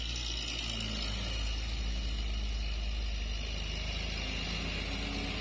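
Heavily loaded diesel cargo truck labouring up a hill climb: a deep, steady engine rumble.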